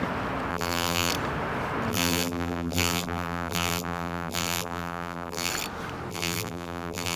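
Hand ratchet wrench being swung on a car's wheel hub, its pawl buzzing in a short rasping burst on each back-swing, about eight strokes at uneven intervals.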